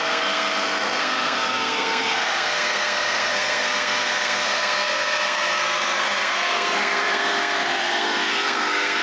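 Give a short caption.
Corded electric hair clippers buzzing steadily, their hum shifting slightly in tone now and then as the blades cut through hair.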